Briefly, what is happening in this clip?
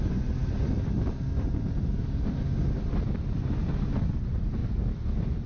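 A small scooter engine running on the move, its pitch rising and falling, under heavy wind buffeting on the microphone.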